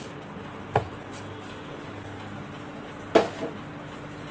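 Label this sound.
rolling pin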